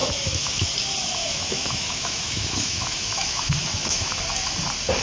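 Hot oil sizzling steadily in a pan as food balls deep-fry, nearly cooked, with a few faint light clicks.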